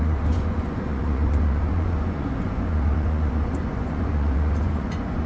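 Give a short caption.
Steady cabin noise of an Airbus A380 airliner in flight: a constant low hum under an even rush of air, with a few faint clicks.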